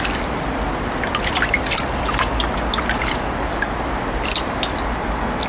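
Lamb broth being ladled and dripping, with small scattered clicks and wet splashes over a steady low hum.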